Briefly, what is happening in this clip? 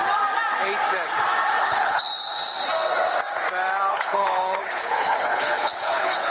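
Basketball game sound in a large gym: a ball dribbled on the hardwood floor over a steady mix of players' and spectators' voices, echoing in the hall.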